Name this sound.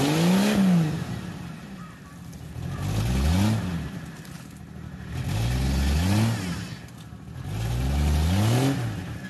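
car engine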